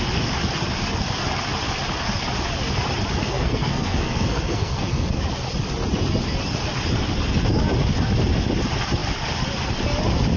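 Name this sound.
boat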